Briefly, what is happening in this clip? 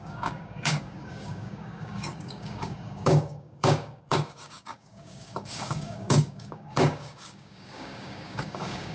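Kitchen knife chopping raw chicken into small pieces on a plastic cutting board: sharp, irregular chops striking the board, about fifteen of them. A faint steady low hum runs underneath.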